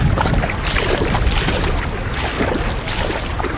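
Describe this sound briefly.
Shallow seawater lapping and splashing among flat reef rocks, with many small irregular splashes and gurgles over a steady low rumble.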